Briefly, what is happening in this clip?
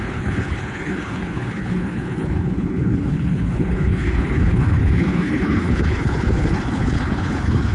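Tractor engine running as the tractor carries a round hay bale on its front loader across the field, growing louder as it comes closer. Wind buffets the microphone throughout.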